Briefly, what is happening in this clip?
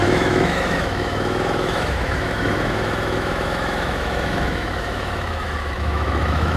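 KTM 890 Adventure R's parallel-twin engine running as the bike is ridden at low speed on gravel.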